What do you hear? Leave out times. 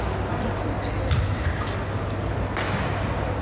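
Badminton racket strikes on a feathered shuttlecock.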